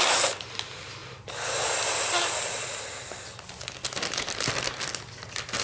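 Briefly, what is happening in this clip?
Plastic zip bag crinkling and crackling as it is handled.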